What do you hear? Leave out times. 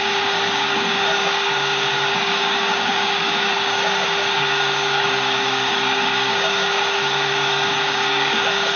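Spindle of a small CNC engraving machine running with a steady whine while a V-shaped engraving bit cuts lettering into stainless steel.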